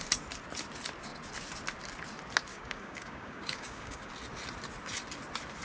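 Scattered small clicks and light crackling, with a few sharper taps, from cooking utensils and food packaging being handled over a steady low hiss.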